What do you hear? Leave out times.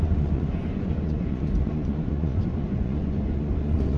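Heavy truck running: a steady low engine drone with road rumble.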